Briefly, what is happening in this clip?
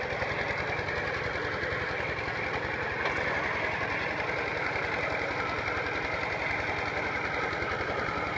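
Kubota RT120 single-cylinder diesel engine on a two-wheel walking tractor running steadily while the tractor works through rice-paddy mud.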